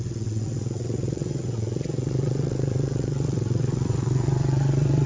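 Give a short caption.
A motor vehicle's engine running steadily.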